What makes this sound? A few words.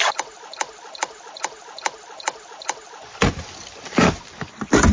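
knife chopping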